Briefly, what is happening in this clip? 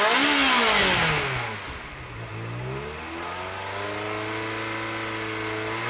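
Ferrari V8 engine being revved.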